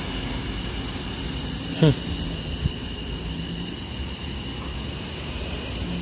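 Steady night insect chorus, several high chirring tones held throughout. About one and a half seconds in, a brief sound sweeps quickly downward in pitch, the loudest moment, followed by a short knock under a second later.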